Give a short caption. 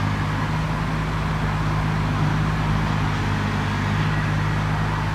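A steady low mechanical hum of several held tones.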